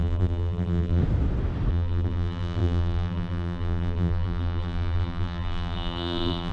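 Steady low rumble of road and wind noise from a car driving through city traffic, with a short pitched tone about six seconds in.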